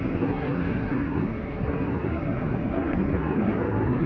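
The jet engines of an Airbus A320-232, IAE V2500 turbofans, running at taxi power: a steady rumble that grows slightly louder as the aircraft rolls past.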